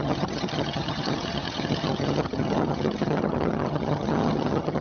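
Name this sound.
aircraft engine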